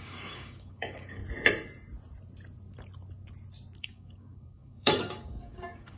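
Knife and fork clinking and scraping on a plate while a pancake is cut, a few sharp clinks with the loudest about one and a half seconds in and again about five seconds in, and light ticks between.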